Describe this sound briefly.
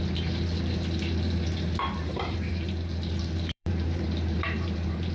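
Steady low hum with a few light clicks of utensils on a stainless steel pan.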